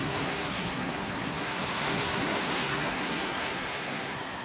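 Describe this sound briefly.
Sea surf washing in over shallow water.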